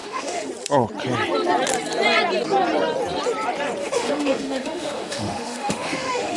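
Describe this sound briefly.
A crowd of children and adults chattering at once, many voices overlapping with no single speaker standing out.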